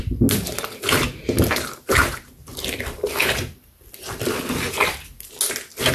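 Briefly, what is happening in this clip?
Hands squeezing and kneading a large lump of mixed slime: quick, irregular squishes full of sharp little clicks and pops as air trapped in the slime bursts.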